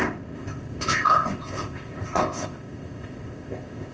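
A few short scrapes and knocks of glass canning jars being handled on the counter as pickling cucumbers are packed into them, with one sharper clink about a second in.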